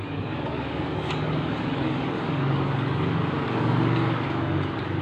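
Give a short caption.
A motor vehicle's engine passing by.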